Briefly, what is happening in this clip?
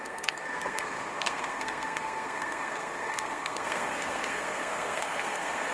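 Large wooden building fire crackling, with frequent sharp pops and snaps over a steady rush, and a faint steady high whine.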